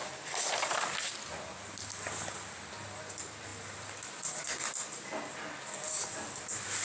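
Paper rustling and small clicks as hands set down a sheet of paper and handle plastic glue-gun parts and wires, in scattered clusters with quiet gaps between.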